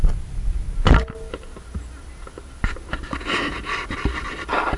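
Handling noise from a helmet-mounted action camera: a knock at the start and a louder knock about a second in as a hand covers and moves the camera. This is followed near the end by a couple of seconds of rough, hissing noise.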